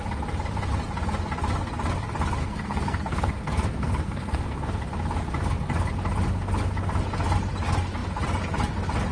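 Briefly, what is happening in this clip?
Sonalika DI 47 RX tractor's diesel engine running steadily at low road speed, heard from the driver's seat.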